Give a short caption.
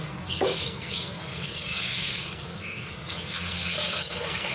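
A 40-day-old Persian kitten giving thin, high squeaky mews while being lathered and washed, over wet rubbing and splashing of soapy fur.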